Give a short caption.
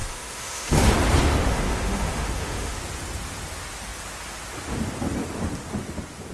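Heavy rain with thunder.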